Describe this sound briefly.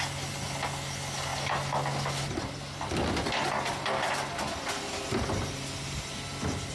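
Bucher rear-loader garbage truck at the kerb: engine running steadily with a few sharp metal clanks.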